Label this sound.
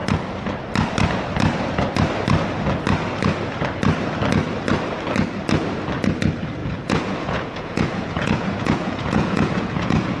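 firecrackers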